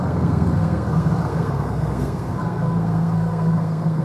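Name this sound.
boat engine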